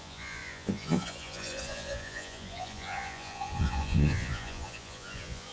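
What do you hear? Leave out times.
Diluted sulfuric acid poured from a plastic bottle into a plastic measuring cylinder: a trickle whose pitch rises as the cylinder fills.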